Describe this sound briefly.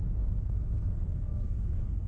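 Chevy Silverado pickup truck driving on a snowy street, heard from inside the cab.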